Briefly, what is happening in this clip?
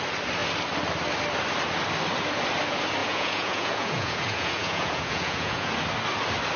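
Motorcycle engine running hard as it circles the vertical wooden wall of a well-of-death drum, a loud steady din.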